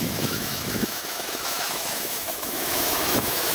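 Loud, gusty rushing of wind on the microphone on an open ski slope, rough and buffeting in the low end.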